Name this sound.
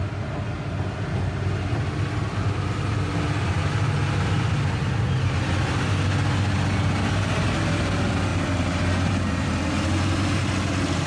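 motor grader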